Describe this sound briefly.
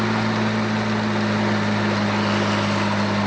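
Fiat 500 Special tractor's diesel engine running steadily under way, heard from the driver's seat close to the vertical exhaust stack.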